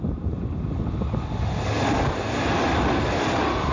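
Kintetsu electric train approaching and passing close by: a rising rush of wheel and running noise swells from about two seconds in and stays loud, over heavy wind buffeting on the microphone.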